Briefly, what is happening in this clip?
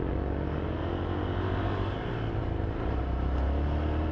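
Honda XR250's single-cylinder four-stroke engine under way on a dirt track, its pitch climbing as it accelerates and falling back at each gear change, over a heavy low rumble.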